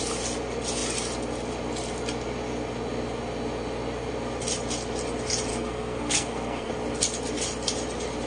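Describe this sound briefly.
Bubble-wrap plastic crinkling and crackling in short scattered bursts as bubble-wrapped boxes are handled, over a steady hum.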